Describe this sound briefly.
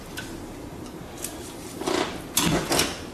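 Light metallic clicks and scrapes of rear drum brake hardware being worked through a slot in the brake shoe with pliers. The clicks are scattered.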